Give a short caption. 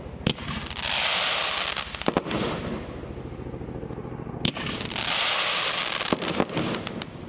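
The Branco, a 108-shot compound fireworks cake, firing: sharp shot bangs, single and in quick clusters.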